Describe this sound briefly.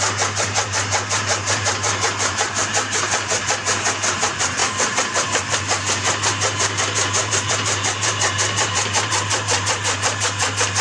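Motor-driven chaff cutter running steadily with a strong hum while green fodder is fed in and chopped by its flywheel blades in a quick, even rhythm.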